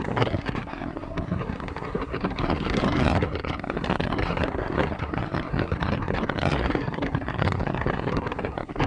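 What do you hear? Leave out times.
Wind rushing over the camera microphone on a moving Honda NC700 motorcycle, with the bike's parallel-twin engine running underneath.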